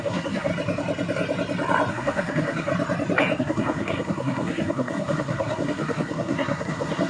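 Army cargo truck engine idling steadily, with one short knock a little past halfway through.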